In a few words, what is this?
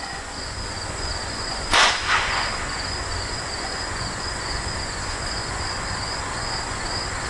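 firework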